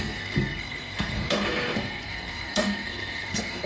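Automatic jewelry wax injection machine running: its mold conveyor and mechanism give a handful of sharp, irregular clicks and clacks over a steady machine tone.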